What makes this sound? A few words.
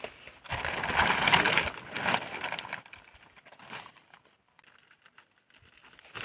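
tarp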